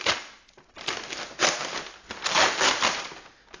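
Scissors snipping into a plastic shipping mailer with a couple of sharp snips, then the thin plastic crinkling and rustling in three long stretches as the bag is cut and pulled open.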